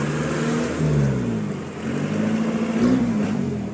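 Engine of an off-road 4x4 jeep revving up and down as it works through mud. The pitch rises to a peak about a second in, dips, climbs again to a higher peak about three seconds in, then falls away.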